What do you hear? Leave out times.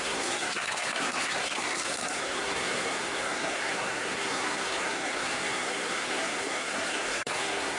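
River water flowing steadily past the bank.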